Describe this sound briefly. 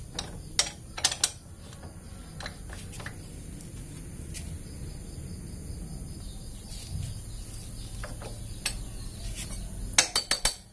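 Short metallic clinks and clicks of hand work on a motorcycle's stock 35-tooth steel rear sprocket and its bolts as it is unfastened and taken off the hub.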